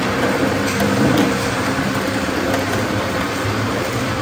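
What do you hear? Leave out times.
Radio-controlled construction machines running: a steady motor hum with scattered clicks and knocks.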